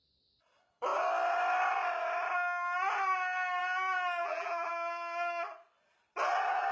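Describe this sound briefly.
Siberian husky howling: two long howls with a wavering pitch.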